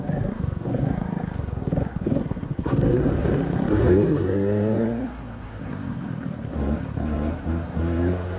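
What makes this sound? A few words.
motorcycle engine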